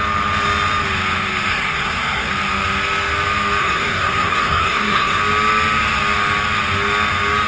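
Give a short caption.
Arctic Cat Crossfire 700 snowmobile's two-stroke twin engine running under way, its pitch rising and falling with the throttle.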